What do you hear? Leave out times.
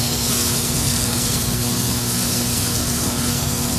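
Steady hiss with a low, constant hum beneath it; the hiss swells slightly now and then.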